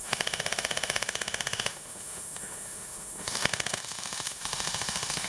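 Airsoft rifle firing two rapid full-auto bursts of fast, even clicks: a burst of about a second and a half, then a longer one of a little over two seconds.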